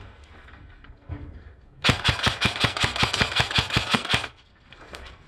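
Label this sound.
airsoft gun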